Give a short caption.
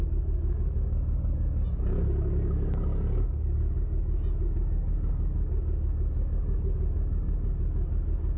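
Fishing boat's engine running steadily, a low, even rumble.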